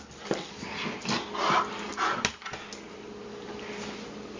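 Husky puppy making short huffs and grunts as it plays at biting a toy ball, with a few light knocks in between.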